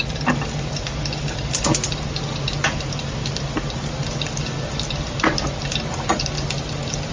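Hot frying oil in a pan crackling with a few scattered sharp pops, over a steady low hum.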